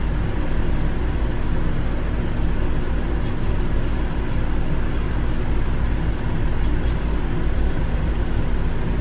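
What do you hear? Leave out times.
Steady low rumble with a faint hum, unchanging throughout: continuous background machine or room noise.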